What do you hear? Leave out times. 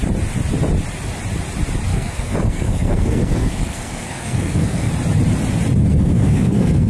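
Thunderstorm wind and heavy rain.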